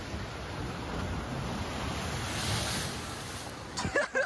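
Water rushing and splashing as riders come down a multi-lane water slide and skid through the water-filled runout lanes, a steady rushing noise that grows brighter about two and a half seconds in. Short shouts near the end.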